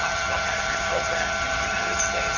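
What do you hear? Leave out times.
A steady electrical buzz made of several held tones runs throughout, louder than a man's faint, muffled voice talking beneath it. The buzz swamps the speech so that the words are hard to make out.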